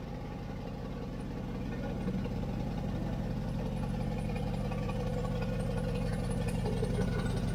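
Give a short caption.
Mercedes-AMG G63's twin-turbo V8 idling steadily through a TNEER full exhaust system, a low even hum that slowly grows louder.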